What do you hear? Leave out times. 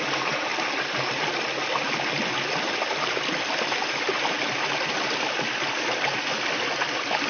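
Small forest stream running over rocks and a sloping rock slab: a steady babbling and trickling of shallow water.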